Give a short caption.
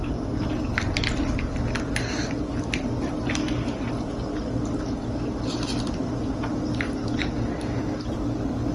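Close-miked eating: chewing fried catfish and sauce-covered fries, with wet mouth sounds and scattered small clicks of forks and wrappers, over a low steady hum.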